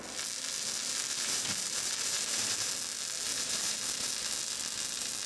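Robotic wire-fed arc welding on steel plate: the welding arc strikes about a third of a second in, then runs as a steady, loud, high crackling hiss with spatter.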